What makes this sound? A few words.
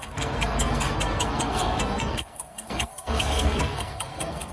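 ticking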